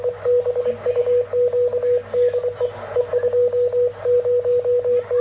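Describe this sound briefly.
Morse code (CW) signal received on a Yaesu 2-metre transceiver.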